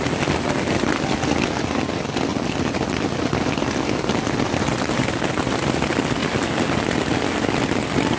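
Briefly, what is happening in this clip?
Steady rain falling: an even hiss thick with many separate drop hits.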